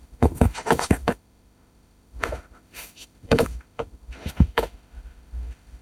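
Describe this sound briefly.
Handling noise from a phone being held and moved inside a car.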